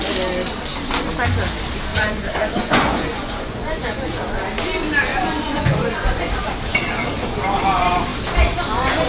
湖口鄉第一公有零售市場, Hsinchu County - Inside the market
Inside the market
18 January 2017, ~11:00